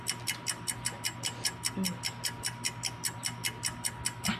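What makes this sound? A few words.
dog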